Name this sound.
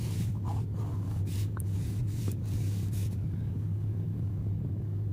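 pen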